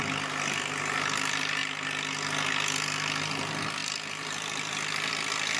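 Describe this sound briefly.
Farmall M farm tractor engine running hard under load as it drags a weight-transfer pulling sled down the track.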